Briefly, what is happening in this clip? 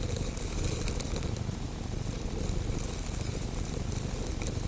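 Wind rumbling on the microphone of a camera lying in the snow, with a fine crackling of many small ticks from blowing snow. There is no engine sound.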